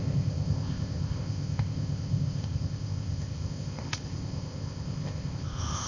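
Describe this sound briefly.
A steady low hum.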